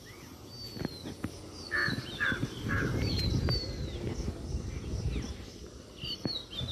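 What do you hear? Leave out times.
Jungle babblers calling.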